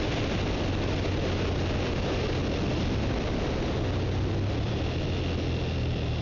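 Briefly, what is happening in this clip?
Twin-cylinder motorcycle engine running steadily while riding on the road, with heavy wind rush over a helmet-mounted microphone.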